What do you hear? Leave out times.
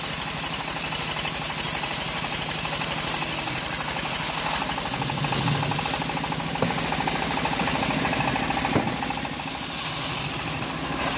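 Homemade bandsaw sawmill running, its drive engine giving a steady drone.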